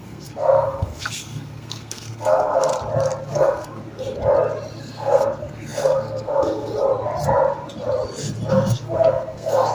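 A dog in a shelter kennel barking repeatedly, short barks coming in quick succession from about half a second in, over a steady low hum.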